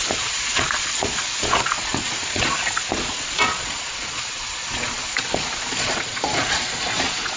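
Minced chicken and diced carrots sizzling in a wok while a spatula stirs them, scraping and clicking irregularly against the pan, with one sharper clack about halfway through.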